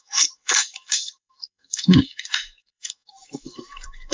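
Short clicks and crinkles from handling a small plastic portion cup of cola jelly, with a duller knock about two seconds in and a few soft low sounds near the end.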